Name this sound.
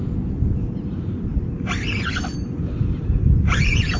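fishing reel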